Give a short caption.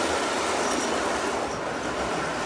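Hornby LMS Patriot Class OO-gauge model steam locomotive running on the track with a five-coach train.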